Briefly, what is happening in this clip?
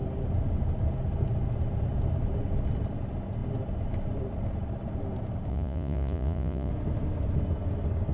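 Isuzu Erga CNG city bus heard from inside the cabin while running: a steady low engine and road rumble with a faint whine, and a few short sharp rattles.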